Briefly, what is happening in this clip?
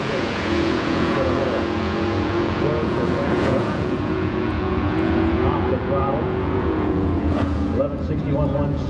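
Two Mopar drag cars rumbling at the starting line.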